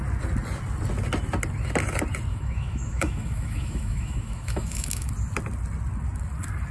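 A metal fork clinking and scraping against an aluminium camp frying pan as meatballs are turned over, a scattering of sharp clicks over a steady low rumble.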